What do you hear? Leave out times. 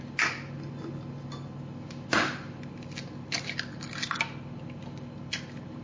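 Raw eggs being tapped against a stainless-steel mixing bowl and cracked open, the shells snapping and clinking, one egg after another. The knocks come at uneven intervals.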